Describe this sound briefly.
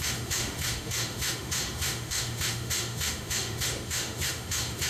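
Chip-and-coolant suction unit working.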